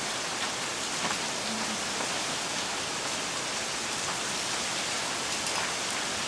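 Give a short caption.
Steady hiss of falling water from the Schleier waterfall, like rain pattering.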